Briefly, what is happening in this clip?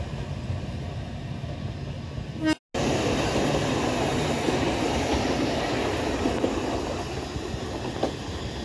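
Alishan Forest Railway diesel-hauled train running past on narrow-gauge track.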